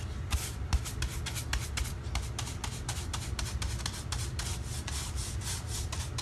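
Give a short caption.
Rapid, scratchy rubbing strokes as graphite chalk paint is worked lightly through a laser-cut mylar stencil onto a wooden floor. The strokes come in spells with a few short pauses, over a steady low hum.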